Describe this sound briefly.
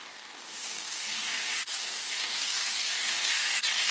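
Batter-coated mushroom pieces deep-frying in hot oil in a kadai.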